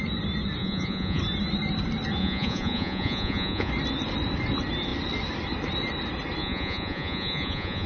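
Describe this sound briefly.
Boeing C-17 Globemaster III's four turbofan engines running steadily at taxi power as the aircraft turns on the runway.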